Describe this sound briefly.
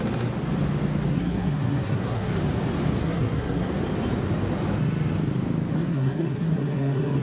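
Steady low rumble of city road traffic, with no distinct single events standing out.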